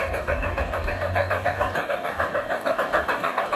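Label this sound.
model train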